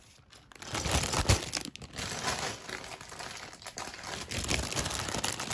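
Clear plastic bag of LEGO pieces crinkling as it is handled, starting about half a second in.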